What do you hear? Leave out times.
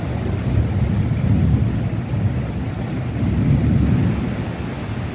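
Heavy rain pouring steadily, with a low rumble that swells and fades several times.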